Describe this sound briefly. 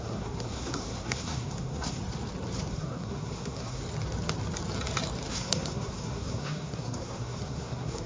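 Dry esparto grass strands rustling and crackling in sharp little clicks as they are plaited by hand into a braid.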